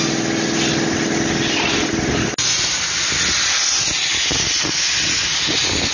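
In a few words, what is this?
cutting torch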